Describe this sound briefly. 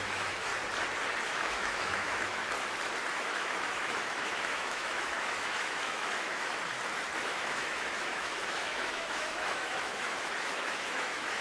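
An audience applauding, a dense and steady clapping that neither builds nor fades.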